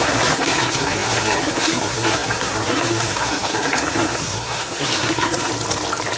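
Watery mutton and tomato curry boiling in a pot: a steady bubbling made of many small pops, the meat being stewed until tender.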